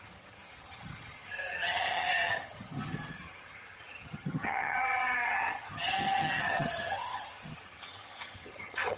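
Goat bleating, three drawn-out calls a couple of seconds apart.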